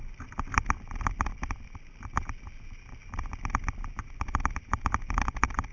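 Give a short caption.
Bicycle riding along a gravel trail strewn with dry leaves: a dense, irregular crackle of tyres on gravel and leaves, with rattling and wind noise on the camera.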